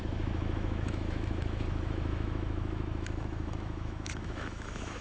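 2021 Land Rover Defender's 2.0-litre Ingenium four-cylinder diesel idling steadily, with a couple of faint clicks about three and four seconds in.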